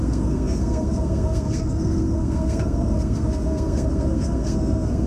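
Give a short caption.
Fishing boat's machinery running with a steady low drone and a steady whine on top while the net is hauled aboard, with scattered light clicks and knocks.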